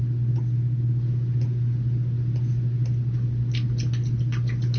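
Light clicks of computer keyboard keys: a few single presses about a second apart, then a quick run of typing near the end, over a steady low hum.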